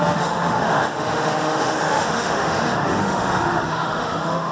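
Several race car engines running at once, their pitches rising and falling as the cars speed up and slow down around the track.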